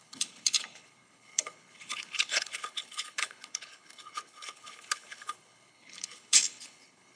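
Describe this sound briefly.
Hand work on car engine-bay parts: scattered clicks, clinks and light rattles of a metal tool and plastic electrical connectors being handled and pushed into place around the ECU. The sounds come in short clusters.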